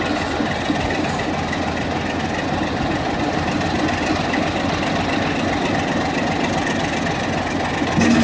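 Class 24 diesel-electric locomotive's Sulzer engine running as the train pulls slowly away, a steady mechanical drone. Near the end the sound steps up louder and a steady low tone joins it.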